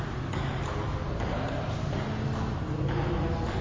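Table tennis ball bouncing, a few sharp ticks about a second apart, over a steady low hum.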